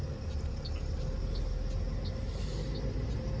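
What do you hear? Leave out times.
Diesel truck engine and road noise heard from inside the cab, a steady low rumble growing a little louder as the truck pulls away and gathers speed.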